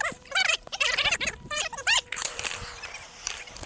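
High-pitched squealing voice sounds, like giggling laughter, in a quick run of short rising and falling calls over the first two seconds, then quieter with a few light clicks.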